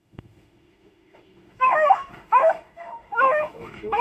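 Dog barking three sharp, high-pitched times, giving voice on a rabbit it has found.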